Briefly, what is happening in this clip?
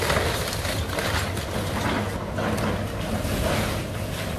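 Excavator engine running while its bucket tears into a wood-frame house.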